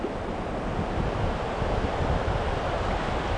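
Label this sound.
waterfall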